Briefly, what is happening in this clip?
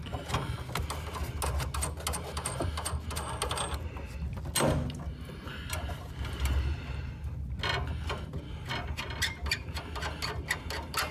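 Scattered light clicks and taps of hands and tools working the brass flare fittings of an HVAC thermostatic expansion valve loose.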